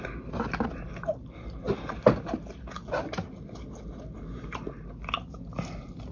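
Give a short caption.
A person chewing and biting food, with irregular crunches and mouth clicks and a few sharper bites standing out.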